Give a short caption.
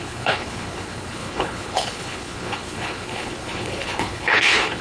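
Scattered small clicks and ticks of a precision screwdriver and tweezers working a stubborn screw in a Lenovo ThinkPad X250's bottom cover, the screw refusing to come out.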